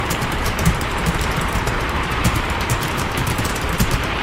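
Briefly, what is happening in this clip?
Steady rainfall with computer keyboard typing.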